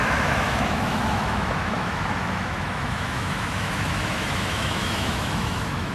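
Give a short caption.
Road traffic on a wide multi-lane road: cars and SUVs driving past with a steady tyre and engine rush.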